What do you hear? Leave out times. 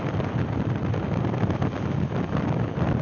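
Steady wind rush buffeting the microphone of a motorcycle riding at highway speed, with the bike's running and road noise underneath.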